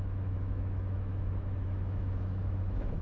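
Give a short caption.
Mazda MX-5 Miata (NA8C, 1.8-litre four-cylinder) cruising on an expressway: a steady low engine drone over tyre and road noise.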